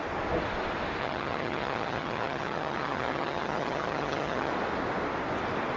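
Ocean surf on a beach: a steady rush of waves, with no single break standing out.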